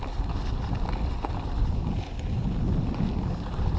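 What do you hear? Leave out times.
Wind rushing over the camera microphone of a mountain bike riding down a dirt and gravel track, with the tyres running over the ground and a few sharp clicks from the bike.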